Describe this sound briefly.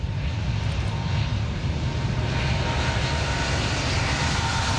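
Boeing 787-9 Dreamliner's twin turbofan engines at take-off thrust during the take-off roll, with a faint steady whine.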